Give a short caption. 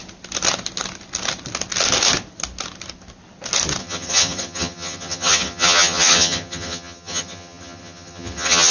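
Stickerless 3x3 speed cube being turned by hand during a timed beginner-method solve: quick clusters of plastic clicking and rattling as the layers turn, broken by short pauses between move sequences.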